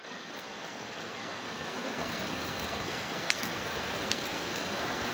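Wind rustling through palm fronds and tree leaves, a steady even hiss that grows a little louder over the first second or two, with two faint short ticks near the end.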